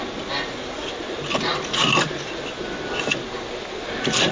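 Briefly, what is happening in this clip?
Cut wooden branches knocking and scraping against each other as a hand shifts them in a stacked pile, in short clattery clusters.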